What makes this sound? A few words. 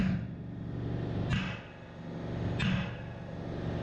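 hammer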